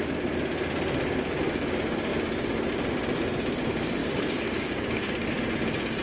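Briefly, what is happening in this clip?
Class 09 diesel shunter's English Electric six-cylinder diesel engine running steadily as the locomotive passes close by at low speed.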